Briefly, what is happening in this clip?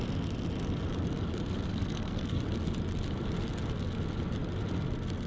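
A car driving at steady speed: continuous engine and tyre-on-road noise, with a few faint ticks.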